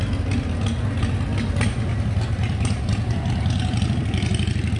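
Cruiser motorcycle engine running close by, a loud, deep sound with a fast, uneven pulse.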